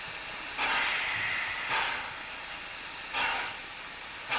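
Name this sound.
steam locomotive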